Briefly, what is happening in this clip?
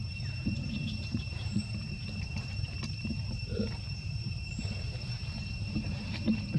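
Steady high-pitched insect drone.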